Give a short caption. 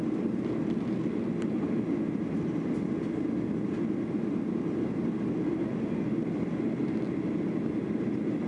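Steady engine and airflow noise inside the cabin of a Boeing 737-800 in its climb after takeoff, from its CFM56-7B turbofans and the air rushing past the fuselage. It holds an even low pitch with no change throughout.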